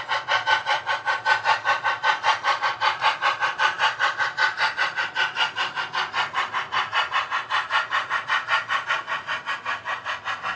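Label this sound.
model locomotive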